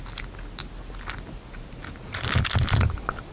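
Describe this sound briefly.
A domestic cat chewing dry kibble right at the microphone: irregular crisp crunches.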